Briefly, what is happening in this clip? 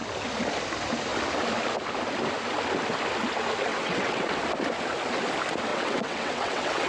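Creek water rushing steadily over a rocky riffle, with a few faint clicks scattered through it.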